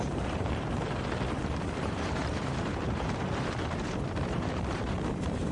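Wind buffeting the microphone on a moving Benelli TRK 502X motorcycle, a steady rumble with the parallel-twin engine and road noise blended underneath.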